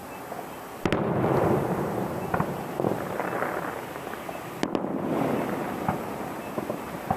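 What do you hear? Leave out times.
Distant fireworks display.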